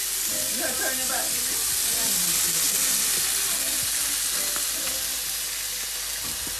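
Bacon sizzling in a frying pan: a steady frying hiss that swells a little about one and a half to two and a half seconds in.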